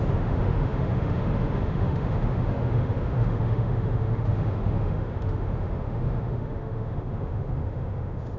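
Steady road and wind noise of a 2020 Kia Sorento cruising at high speed on a highway.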